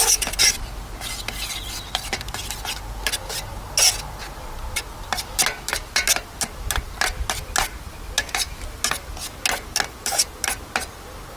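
Metal spoon stirring and scraping inside an aluminium camping pan of baked beans and sausages, many light, irregular clinks.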